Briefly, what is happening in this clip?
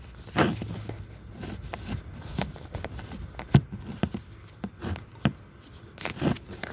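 Irregular handling noise: hands rubbing, tapping and knocking close to the phone's microphone.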